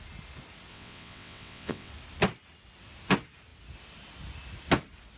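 Rubber mallet striking a rotomolded plastic spa-step tread, driving it down to seat it in the sidewalls: five sharp knocks about a second apart, the first lighter than the rest.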